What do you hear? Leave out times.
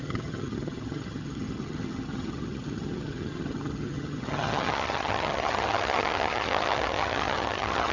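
Bell Boeing V-22 Osprey tiltrotor flying and hovering.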